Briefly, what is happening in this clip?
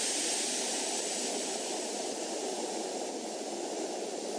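Jet airliner engines.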